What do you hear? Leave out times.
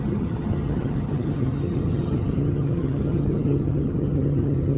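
Cabin noise of a Boeing 717 landing. The steady rumble of its rear-mounted Rolls-Royce BR715 turbofans carries a whine that falls as thrust comes back to idle.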